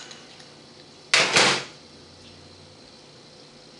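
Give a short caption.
Metal clinks and knocks of hand tools against the cast-iron tail housing of a Chrysler 727 automatic transmission on a metal workbench.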